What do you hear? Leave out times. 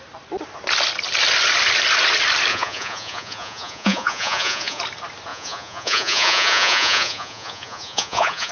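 Water splashing and sloshing in a metal basin as frogs are handled and washed by hand.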